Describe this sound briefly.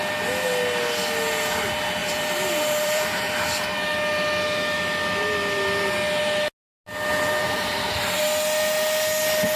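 Vacuum cleaner running steadily with a constant motor whine as its nozzle sucks crumbs and dirt off a gas stove top around the burner.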